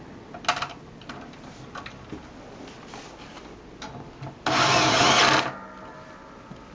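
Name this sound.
drill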